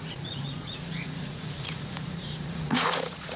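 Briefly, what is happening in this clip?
Sand-cement lumps crushed and crumbled by hand in a tub of foamy water: gritty crunching, squelching and sloshing, with a few sudden loud impacts as lumps break or drop into the water.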